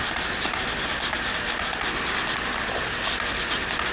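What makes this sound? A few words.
stylus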